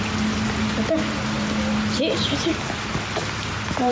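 Steady rain falling, with a low steady hum that cuts off about two seconds in.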